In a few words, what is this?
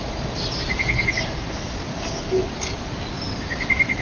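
animal call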